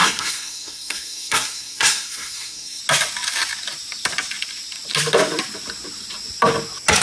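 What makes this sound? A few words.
knocks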